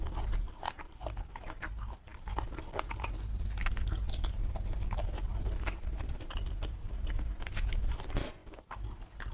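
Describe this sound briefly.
Close-miked chewing and eating by hand: crunching and wet mouth clicks as fish, rice and raw vegetables are chewed, with a low rumble that comes and goes.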